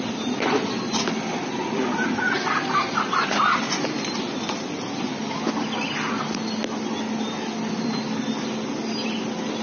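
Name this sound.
chicken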